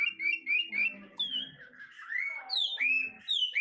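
Chinese blackbird singing: a quick run of about five short rising whistles, then slower, longer whistled notes that slide upward.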